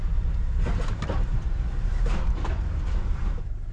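Camper van's engine and road rumble heard inside the cab as it creeps forward at low speed, with a few short light clatters.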